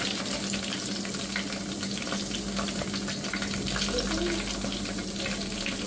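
Flour-and-cornstarch-coated chicken wings sizzling as they shallow-fry in oil in a skillet, a steady hiss, with a couple of sharp clicks near the end as metal tongs lift them out.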